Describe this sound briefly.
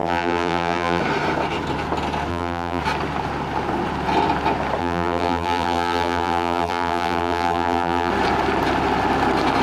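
Diesel engine of a dump truck running as the truck and its full dump trailer roll slowly over gravel, with steel bodies and drawbar rattling and knocking.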